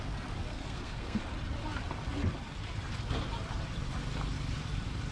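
Steady low outdoor rumble at a street food stall, with faint light scrapes of a spoon spreading crepe batter on the steel griddle and one dull thump about halfway through.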